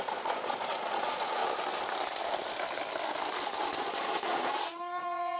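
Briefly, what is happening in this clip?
Bachmann G-scale 4-6-0 locomotive running on the rails, its motor, gears and wheels clattering and growing louder as it comes closer.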